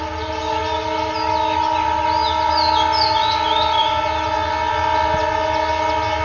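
Diesel locomotive horn held in one long, steady chord as the train approaches, over a low rumble. Birds chirp briefly between about one and a half and four seconds in.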